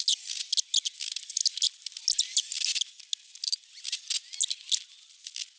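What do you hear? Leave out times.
Makita 18V cordless impact wrench hammering on a Subaru EJ engine's camshaft pulley bolt, a rapid metallic clatter in bursts.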